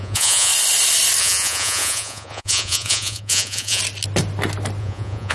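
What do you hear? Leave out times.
Coffee beans clicking and clattering in an espresso machine's grinder hopper.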